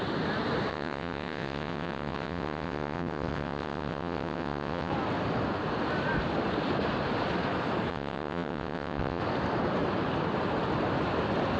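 Whitewater of the Upper Salt River at about 1600 cfs rushing steadily around a packraft in a rapid, with a few brief splashes.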